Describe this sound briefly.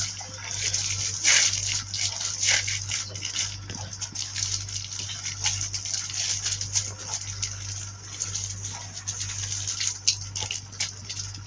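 Hands squeezing and kneading a moist bread-and-vegetable mixture in a glass bowl: soft, irregular squelching and crackling. A steady low hum runs underneath.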